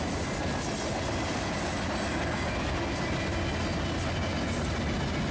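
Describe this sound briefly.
Freight train cars rolling past: a steady rumble and clatter of steel wheels on the rails, with a faint high wheel squeal running under it.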